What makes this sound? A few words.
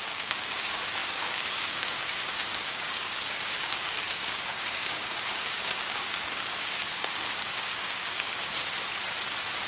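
rain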